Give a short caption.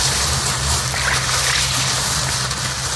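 Lake Superior water lapping and sloshing against shoreline rocks, with small irregular splashes.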